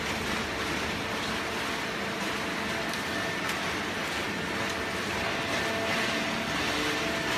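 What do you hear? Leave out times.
Fully automatic horizontal hydraulic baler running: a steady hum from its motor and hydraulic pump over a continuous mechanical noise.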